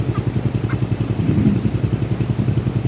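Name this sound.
engine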